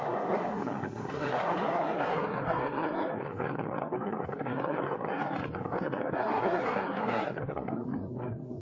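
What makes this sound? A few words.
sea waves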